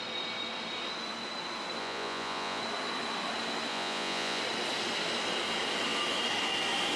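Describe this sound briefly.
Electric train approaching, growing steadily louder, with high steady whining tones over the running noise.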